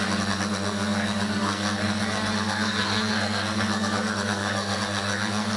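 Tricopter's electric motors and propellers buzzing steadily in flight, heard up close from on board, with a constant pitch.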